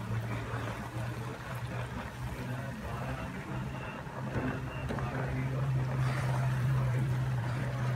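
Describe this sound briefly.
Coconut milk bubbling and frothing at a rolling boil in a pan as it is cooked down into coconut oil and latik curds, stirred now and then with a silicone spatula, over a steady low hum.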